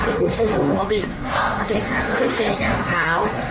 Taipei, Taiwan - In the restaurant
In the restaurant, Sony PCM D50 + Soundman OKM II